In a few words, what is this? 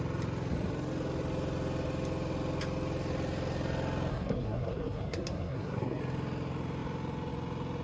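generator engine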